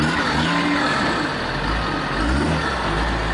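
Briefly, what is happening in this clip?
Heavy diesel engines of a Komatsu crawler dozer and a bogged-down forestry skidder working hard as the dozer pushes the skidder out of mud.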